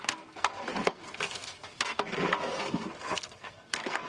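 A long-handled paddle mixing raw beef with yogurt, spice pastes and oil in a large metal pot for biryani: wet squelching and scraping, with repeated sharp knocks of the paddle against the pot.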